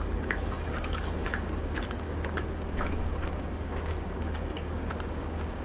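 Close-miked chewing of a mouthful of frozen cheesecake: many small, soft, crisp crunches and clicks, a little louder a little under three seconds in.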